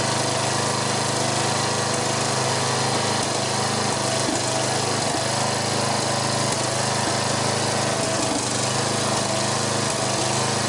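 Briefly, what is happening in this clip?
Snapper SR1230 rear-engine riding mower's Briggs & Stratton engine running at a steady speed just after being restarted. The engine is being run on a new flywheel key to see whether the key shears again.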